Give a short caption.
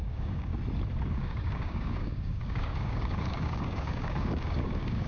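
Steady wind noise buffeting the GoPro's microphone, with mountain-bike tyres rolling over loose dirt and gravel on a fast downhill descent.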